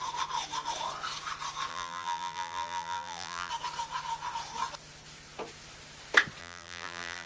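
Teeth being brushed with a manual toothbrush: quick back-and-forth scrubbing strokes that stop about four and a half seconds in. A small click follows, then a single sharp knock, the loudest moment.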